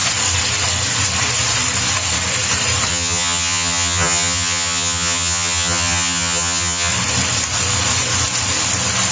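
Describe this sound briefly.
Napa cabbage sizzling in a frying pan over a gas burner, with a steady low hum underneath.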